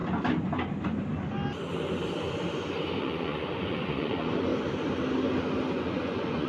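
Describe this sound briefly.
Heavy diesel crawler excavators running hard with hydraulic strain as a JCB 215 stuck in deep mud works its boom and bucket to free itself.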